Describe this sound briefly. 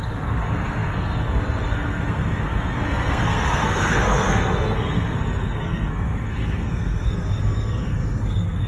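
Steady low rumble of road vehicles heard from inside a car's cabin.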